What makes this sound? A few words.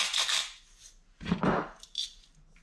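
pepper grinder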